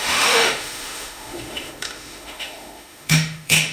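A brief rustle, then two sharp claw-hammer knocks near the end, each with a short ring, as a wall socket plate is tapped into place.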